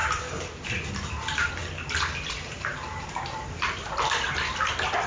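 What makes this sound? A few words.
water splashing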